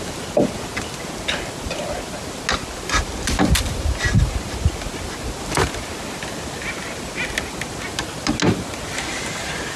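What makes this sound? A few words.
hand work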